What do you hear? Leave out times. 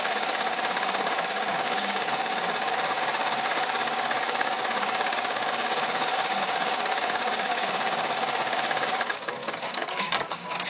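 2005 Amaya 16-needle commercial embroidery machine stitching at speed: a rapid, even needle clatter with a constant whine.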